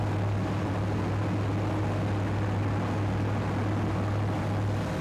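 Fishing boat's engine running steadily underway, a low, even drone under the rush of wind and water past the hull.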